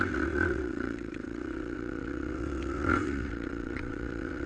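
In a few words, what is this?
ATV engine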